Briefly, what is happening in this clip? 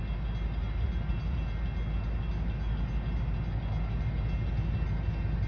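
EMD SW1200 diesel switcher locomotive running, its 12-cylinder two-stroke EMD 567 engine giving a steady low rumble.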